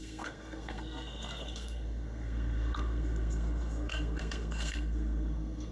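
Small hard objects clicking and clattering as they are handled on a workbench, with a cluster of sharper clicks about two-thirds of the way in, over a steady low hum.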